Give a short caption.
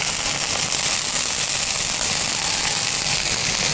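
Onion, garlic, ginger and green chillies sizzling and bubbling in hot oil with a little water in a pan: a steady hiss with small scattered crackles.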